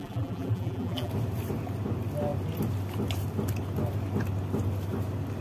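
People eating with their hands from a shared metal plate: flatbread being torn, faint chewing and small clicks, over a steady low hum.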